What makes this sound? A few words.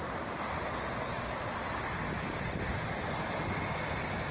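jet airliner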